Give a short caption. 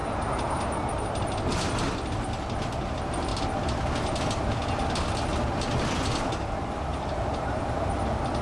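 City bus running, heard from inside the passenger cabin.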